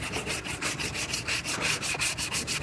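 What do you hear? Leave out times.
Hand sanding of body filler on a car's steel rear quarter panel with a sanding block.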